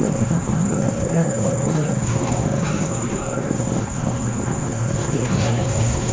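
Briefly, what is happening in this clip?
Insects chirring in a steady high-pitched chorus, over a low steady rumble.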